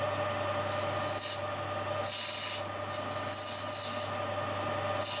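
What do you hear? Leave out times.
Metal lathe running with a steady hum and whine while a lathe tool cuts a 45-degree seat on a bronze valve.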